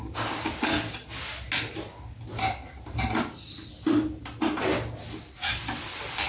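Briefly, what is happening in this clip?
A screwdriver and hands working on the metal needle and presser-foot mechanism of an opened embroidery machine: scattered light clicks, taps and short scrapes.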